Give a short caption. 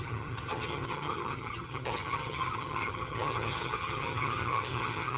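Small crawler bulldozer's diesel engine running steadily under load while it pushes dirt.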